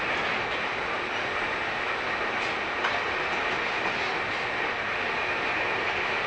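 A passenger train running at speed, heard from inside a Trenitalia Vivalto double-deck coach: a steady rolling and rushing noise of wheels on rails and air past the car. There is a brief louder burst at the very start and a faint tick about two and a half seconds in.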